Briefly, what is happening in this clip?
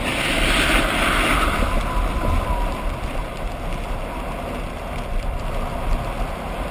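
Steady rush of wind over a moving action camera's microphone, mixed with the hiss of sliding over packed snow on a downhill run.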